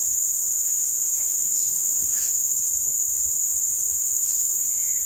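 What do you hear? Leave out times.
Forest insect chorus: a steady, high-pitched drone of crickets or cicadas that holds without a break.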